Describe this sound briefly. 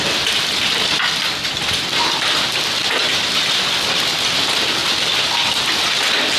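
Heavy hail mixed with rain pelting wet stone and brick paving: a dense, steady patter dotted with many small sharp clicks of hailstones striking.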